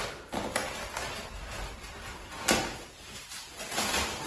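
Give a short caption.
Cling film crinkling and crackling as it is pulled off the roll and handled, with irregular bursts and several sharp snaps.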